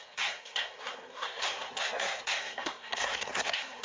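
Airsoft gunfire: rapid, irregular clicking and cracking of shots and BBs striking, with one sharper, heavier crack about three seconds in.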